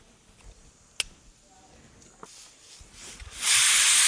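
A few quiet knife cuts into a hand-held carrot, with one sharp click about a second in. Near the end a pressure cooker cooking dal starts venting steam with a sudden, loud, steady hiss.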